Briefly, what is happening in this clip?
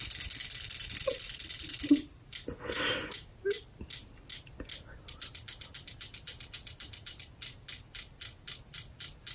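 Small battery-powered robot fish toys, still wet and so still switched on, running out of the water with a fast mechanical clicking from their tail motors.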